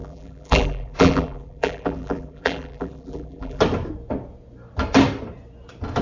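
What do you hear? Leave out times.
Spatula beating and stirring stiff dhido porridge in a small saucepan: irregular knocks and thuds against the pan with scraping between them, several quick strikes in a row at times.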